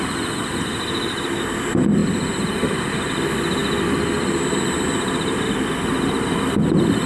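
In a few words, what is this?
fireworks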